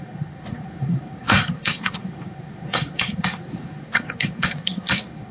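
Computer keyboard typing: sparse, irregular key clicks starting about one and a half seconds in, the first one the loudest.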